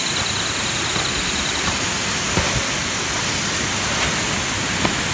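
Footsteps on a leaf-littered forest trail, a few faint scuffs and knocks, over a steady rushing noise. A faint high rapid trill stops about one and a half seconds in.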